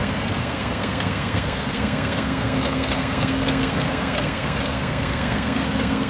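Outdoor night ambience: a steady hiss with scattered faint ticks and clicks, and a faint low hum that comes in about two seconds in.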